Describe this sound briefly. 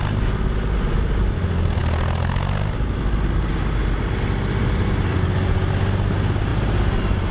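Bukh 403 tractor's diesel engine working hard, pulling a three-furrow plough through hard soil.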